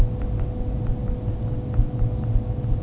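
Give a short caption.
Fluorescent marker squeaking on a glass lightboard while handwriting.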